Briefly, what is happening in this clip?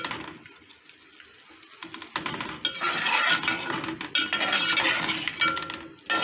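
A metal spoon scrapes and clinks against a metal pot in irregular strokes as mutton pieces are stirred and fried down (bhuna) in their masala.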